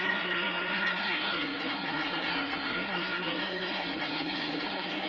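Steady electric machine hum with an even hiss from belt-driven streetcar-washing machinery running. A couple of higher tones in the hum fade a little past halfway.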